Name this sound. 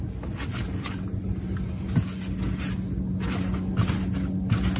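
soil handling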